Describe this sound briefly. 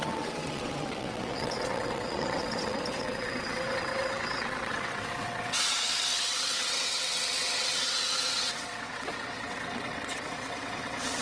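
Scania CN113CLL city bus's diesel engine running as the bus drives and slows to a stop.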